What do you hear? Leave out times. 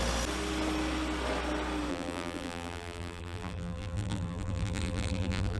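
Skid steer engine running steadily under load as its bucket pushes through deep snow, with the scrape and hiss of snow being shoved.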